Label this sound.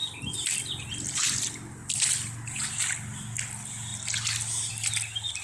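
footsteps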